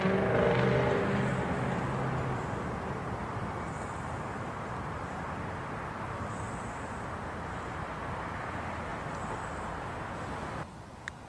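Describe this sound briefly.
A motor vehicle passing by.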